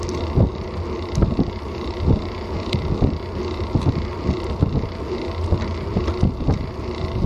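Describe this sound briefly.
Wind buffeting and road rumble picked up by a bike-mounted Garmin VIRB action camera while cycling on pavement, with frequent short low knocks throughout.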